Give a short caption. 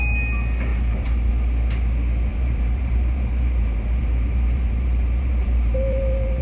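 Steady low hum inside the cab of a BEC819 DENCHA battery-electric train while it stands at a station.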